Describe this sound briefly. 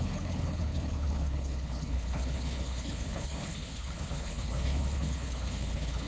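Engine of a small internal-combustion industrial locomotive running at low speed as it slowly hauls a small steam locomotive.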